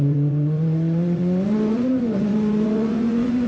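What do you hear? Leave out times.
Honda Prelude's turbocharged H22 four-cylinder engine heard from inside the car while driving.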